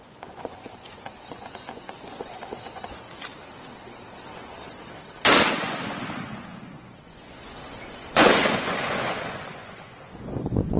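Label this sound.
rifle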